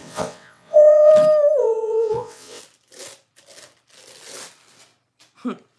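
A woman humming a held two-note "mm-mm", the second note lower, about half a second in and lasting about a second and a half. Faint crinkling and rustling of packaging being handled runs around it.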